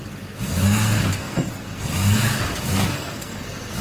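Chevrolet Silverado 2500HD pickup engine revving in three short surges, rising and falling about a second apart, as the truck strains against a chain hooked to a tree stump.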